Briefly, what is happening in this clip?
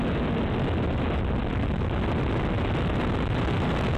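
Loud, steady rush of wind and propeller noise on the onboard camera microphone of an FPV model aircraft in flight, with a faint motor hum that comes and goes.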